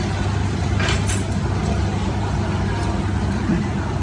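A steady low hum from the cooking stove, with a few light scrapes of a metal spatula against a steel wok about a second in and again near three seconds.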